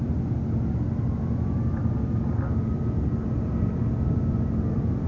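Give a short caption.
Small motor boat's engine running with a steady low hum as the boat moves slowly past on calm water.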